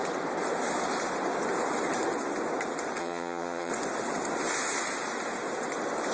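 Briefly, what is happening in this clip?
Concrete spun pile cage welding machine at work: a steady, even hissing noise of the welding and machinery.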